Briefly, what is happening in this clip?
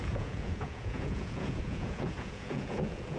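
Wind buffeting the action camera's microphone and water rushing and spraying past the hull of a Musto Skiff planing fast, a steady heavy rumble with constant gusty flutter.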